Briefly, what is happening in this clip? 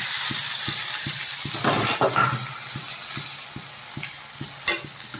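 Sliced onions and freshly added ginger-garlic paste sizzling in hot oil in a kadhai, stirred with a steel spatula that scrapes the pan a few times.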